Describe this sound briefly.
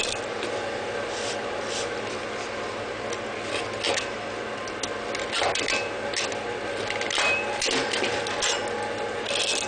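Metal blades working at the worn abrasive flaps of a flap disc: irregular sharp scrapes and metallic clicks, about fifteen in all, some ringing briefly, over a steady faint hum.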